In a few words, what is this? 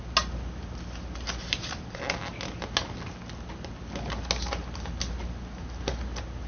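paper handling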